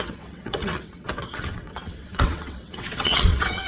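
A few scattered clicks and knocks, the loudest a little past halfway, with a brief squeaky, wavering sound just before the end.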